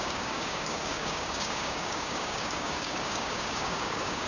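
Steady rain falling: an even hiss with many small, scattered drop ticks.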